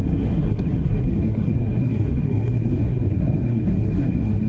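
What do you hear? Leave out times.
Airbus A340-600 cabin noise on final approach, heard from a window seat behind the wing with the flaps extended: a steady, loud roar of airflow and engines. Through it run a low hum and a thin high whine that stay level.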